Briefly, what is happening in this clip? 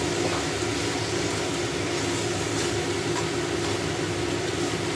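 Curry paste frying in a stainless steel wok over medium heat, stirred and scraped with a wooden spatula, under a steady low machine hum.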